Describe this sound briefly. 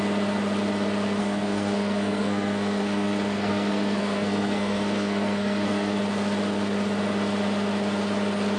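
A large engine or machine running steadily at constant speed, a low even hum with no change in pitch or level.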